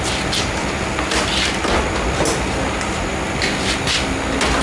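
Scattered light clicks and small knocks of plastic refillable ink cartridges and their tubing being handled.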